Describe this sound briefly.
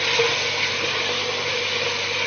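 Chopped onions sizzling in hot ghee in an aluminium pot, the sizzle slowly easing.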